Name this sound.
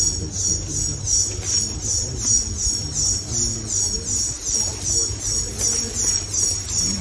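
insect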